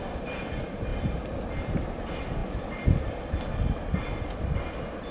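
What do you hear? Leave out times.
Wind buffeting the microphone in irregular low gusts over a steady outdoor rumble, with faint short high chirps scattered through it.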